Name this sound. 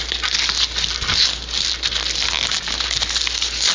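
envelope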